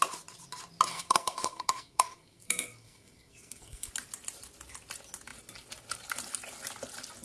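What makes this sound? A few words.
whisk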